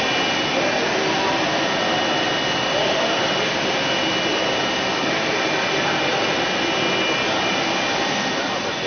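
DMG Gildemeister Twin 65 CNC lathe running: a loud, steady machine noise with several steady high whines over it.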